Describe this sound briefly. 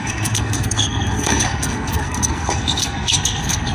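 Tennis rally on a hard court.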